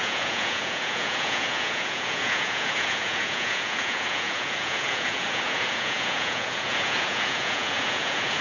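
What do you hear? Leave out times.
Heavy downpour: a steady, even hiss of rain with no let-up, water streaming off the roof edges.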